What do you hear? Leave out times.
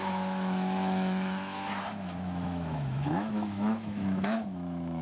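Rally cars driven hard through a corner one after another, engines revving high, pitch climbing through each gear and dropping at the changes.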